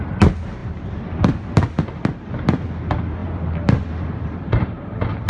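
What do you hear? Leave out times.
Fireworks display.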